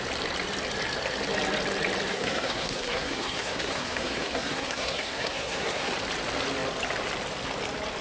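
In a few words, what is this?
running water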